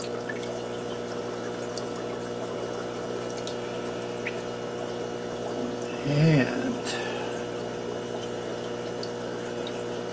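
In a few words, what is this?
water splashing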